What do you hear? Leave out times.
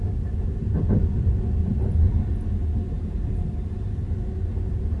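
Steady low rumble of a passenger train carriage rolling along the rails, heard from inside the carriage.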